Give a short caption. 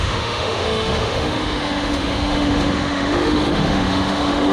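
Nitro (glow-fuel) engine of a Nexstar Select RC trainer plane running on the ground, its pitch rising and falling as the throttle is opened and closed.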